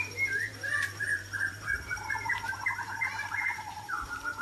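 Birds singing: a continuous run of quick, chirping notes, with a second rapid trill joining about two seconds in.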